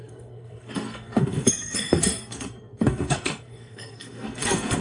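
Steel gears of a Honda B-series transmission's gear stacks clinking and knocking against each other as the shaft assemblies are handled and set down, in three short bursts, with a brief high metallic ring in the first.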